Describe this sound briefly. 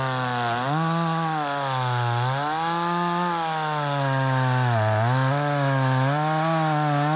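Two-stroke chainsaw cutting through a tree, its engine pitch rising and falling again and again as the chain bites into the wood.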